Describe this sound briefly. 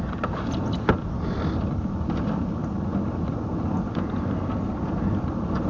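Steady rolling rumble of a human-powered velomobile on asphalt, picked up through its fibreglass body shell, with scattered light clicks and rattles.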